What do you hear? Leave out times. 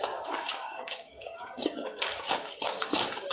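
Close-miked eating of curry and roti.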